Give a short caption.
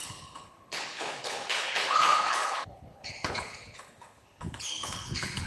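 Table tennis rally: the plastic ball clicking off the rackets and the table in quick, irregular strikes.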